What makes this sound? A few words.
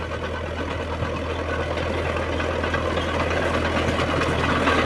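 tractor engine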